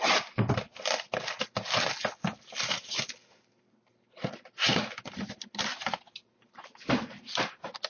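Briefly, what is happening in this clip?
Foil wrapper of a trading-card pack being torn open and crinkled, with cardboard box handling. The rustling comes in long busy stretches broken by a few sharp knocks and snaps.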